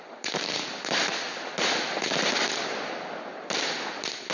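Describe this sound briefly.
Aerial fireworks display at close range: a rapid, nearly continuous run of shell bursts and sharp reports with crackling between them, broken by a few short lulls.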